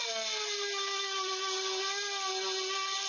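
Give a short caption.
Electric detail sander running on the edge of a plywood panel, a steady whine.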